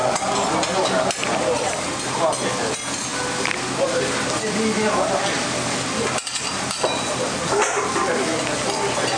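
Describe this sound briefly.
Okonomiyaki and noodles sizzling steadily on a steel teppan griddle.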